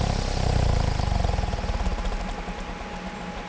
Sound effects > Objects / House appliances
Recorded using a Zoom H1N, using a fidget spinner close to a compressor mic, picking up darker frequencies.
whirl, fidget, spin